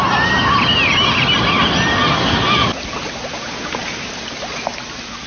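Several waterfowl calling over a steady low rumble, cutting off abruptly about two and a half seconds in. After that only faint background remains, with a few light clicks.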